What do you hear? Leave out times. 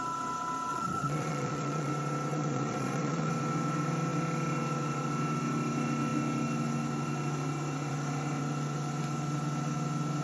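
Desktop CNC lathe turning an aluminium blank at 2000 rpm: steady whine of the spindle and feed motors as the tool takes a light 0.2 mm contour pre-cut.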